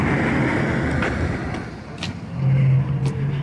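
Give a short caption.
A car driving past on the street.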